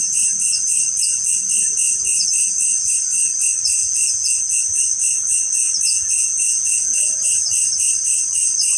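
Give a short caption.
Steady insect chorus: a continuous high, rapidly pulsing chirring.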